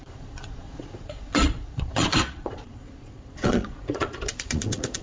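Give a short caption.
Kitchen work at a saucepan: water and dry granules going into the pan.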